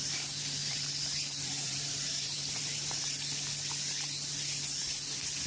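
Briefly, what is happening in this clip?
Kai Ken dog chewing a piece of chicken tenderloin.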